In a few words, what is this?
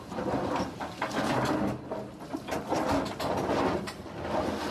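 explosion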